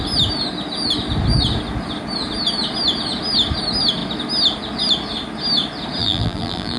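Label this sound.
chick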